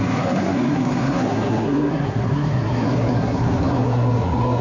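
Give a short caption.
Several classic American muscle cars driving past one after another, each engine's exhaust note running steadily as it passes.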